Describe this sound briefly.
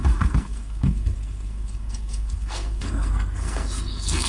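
Hands pressing and stretching pizza dough on a floured countertop: soft pats and rubbing with scattered sharp taps against the counter. Faint bird chirps come in a few times in the background.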